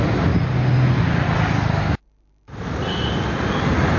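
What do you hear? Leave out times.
Steady roadside traffic noise of vehicles passing on a road.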